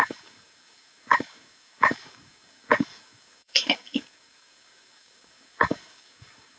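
Computer mouse clicking, about seven sharp clicks at irregular intervals of roughly a second, with near silence between them.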